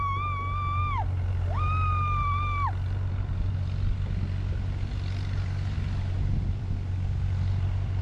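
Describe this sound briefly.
Two long, high-pitched whoops from a person riding the towed sled.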